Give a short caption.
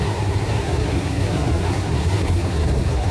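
Steady low rumble inside a car's cabin while it drives through heavy rain: engine and tyres on the wet road, with the rain on the car.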